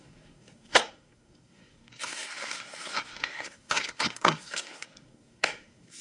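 A single sharp thump about half a second in, then crinkling and tearing of Pixy Stix paper straws with a run of quick sharp rips and clicks, followed near the end by a faint hiss of sugar powder being poured out.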